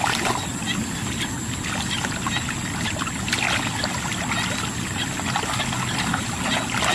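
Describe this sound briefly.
Water sloshing and splashing, with scattered small clicks and knocks, over a steady low hum and a thin steady high tone.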